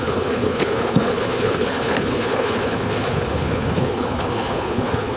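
Honey bees buzzing in a steady hum around an opened hive, with a few faint clicks in the first half.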